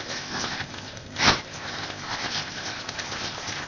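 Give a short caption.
Clear plastic gift bag crinkling and rustling continuously as it is handled and gathered around a wicker basket, with a few sharper crackles along the way.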